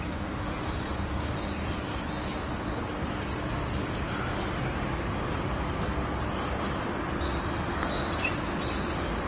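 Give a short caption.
Outdoor background noise with a steady low hum, and small birds chirping high now and then.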